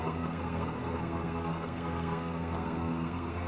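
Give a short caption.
Small outboard motor running steadily at cruising speed, a constant even-pitched hum, over a steady hiss of water and wind.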